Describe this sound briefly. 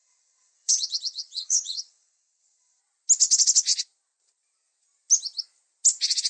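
Cinereous tit (gelatik batu) singing energetically.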